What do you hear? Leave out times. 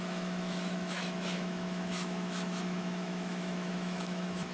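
A few light scrapes and clicks of metal parts being slid by hand onto a horizontal milling machine's arbor: the bearing spacer and the internal overarm support going on. A steady low hum runs underneath.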